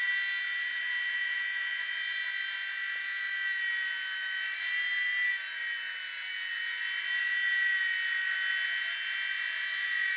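E-flite Blade mSR micro electric model helicopter in flight, its motors and rotors giving a steady high whine that wavers slightly in pitch and dips briefly about five and a half seconds in.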